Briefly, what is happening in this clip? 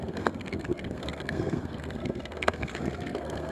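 Bicycle riding on asphalt: a steady rumble of tyres and road with wind on the microphone, and frequent small rattles and clicks all the way through.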